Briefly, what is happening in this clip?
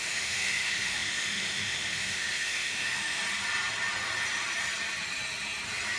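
Vertical hydraulic baler's electric motor and hydraulic pump running steadily: a low mains-frequency hum under a hissing whine.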